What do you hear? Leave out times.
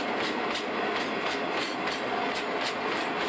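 Freight train of hopper wagons rolling past close by: steady rumble of steel wheels on rail with a rapid, regular clickety-clack as the wheels cross the rail joints.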